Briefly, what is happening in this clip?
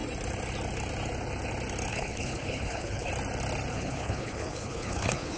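Diesel engine of a JCB 3DX backhoe loader running steadily, heard from its cab.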